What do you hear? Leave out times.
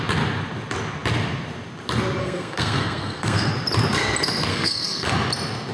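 Basketball bouncing on a hardwood gym floor during a game, with several sharp hits echoing through a large hall.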